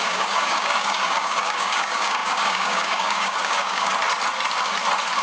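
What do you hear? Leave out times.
Concert audience applauding steadily, a dense clatter of many hands clapping.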